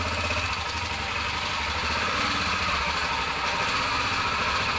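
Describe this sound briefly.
Motorcycle running at low speed, heard from a camera mounted on the moving bike: a steady low engine drone with an even hiss over it.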